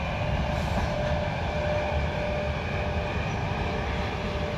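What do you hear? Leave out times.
Freight train behind a 2ES5K electric locomotive pulling out and rolling past: a continuous low rumble of loaded wagons' wheels on the rails.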